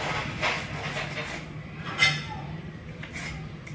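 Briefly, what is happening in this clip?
Utility-knife blade scraping along the back of a porcelain tile, scoring a cut line.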